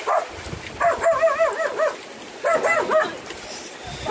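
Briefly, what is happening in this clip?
A dog whining and yelping in several wavering, pitched calls.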